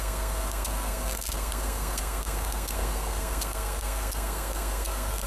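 Steady low electrical hum with faint irregular ticks scattered through it, a few a second, and a brief soft hiss about one and a half seconds in.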